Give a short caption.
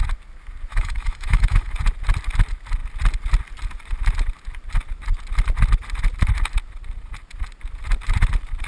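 Mountain bike descending a rough dirt forest trail, heard from a helmet camera: tyres rumbling and the bike knocking over the ground, with wind buffeting the microphone.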